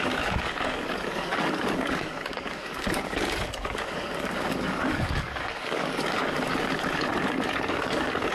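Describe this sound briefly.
Electric mountain bike ridden down a rocky dirt trail, picked up by a handlebar-mounted camera: continuous crunch of tyres on loose stones and soil, with many short knocks and rattles from the bike as it runs over rocks and bumps.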